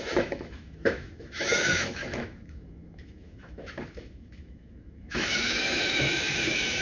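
LEGO Mindstorms NXT servo motors whirring through their gears in short stop-start bursts as the robot car drives and turns: a brief whir at the start, another about one and a half seconds in, and a longer run of about two seconds starting some five seconds in.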